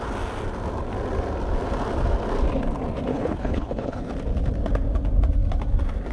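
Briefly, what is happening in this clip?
Skateboard wheels rolling over street asphalt, a steady rolling rumble.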